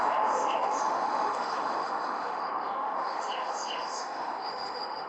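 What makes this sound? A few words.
vehicle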